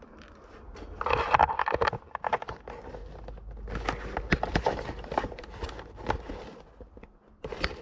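Boots crunching and scraping over loose rock and scree, with irregular clicks of stones knocking together and shifting underfoot, loudest about a second in and again a few seconds later.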